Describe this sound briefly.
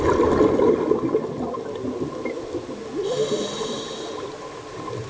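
Scuba breathing recorded underwater.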